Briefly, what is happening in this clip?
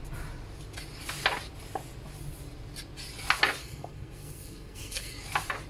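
Pages of a paperback sticker book turned by hand.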